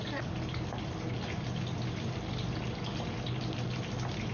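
A large pan of okra stew simmering and bubbling on the hob while a wooden spoon stirs through the thick vegetables, with a low steady hum underneath.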